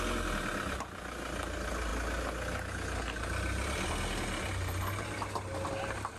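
Ford Transit motorhome's engine running at low revs as the van pulls slowly away.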